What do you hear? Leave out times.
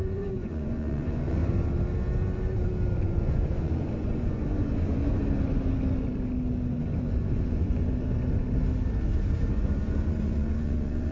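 Yamaha R3 motorcycle's parallel-twin engine running hard on track, its pitch rising under throttle and falling off into corners, under a heavy rush of wind on the microphone.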